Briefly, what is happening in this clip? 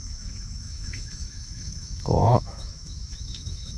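Insects.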